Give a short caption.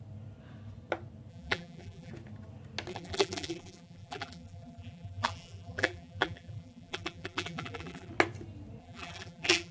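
Hard plastic toy pieces clicking and knocking against each other and the wooden floor as they are handled, many short sharp taps in irregular clusters, over a steady low hum.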